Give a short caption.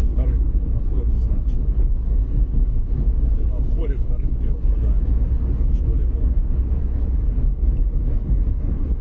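Steady low rumble of road and engine noise inside a moving car's cabin, with faint voices now and then under it.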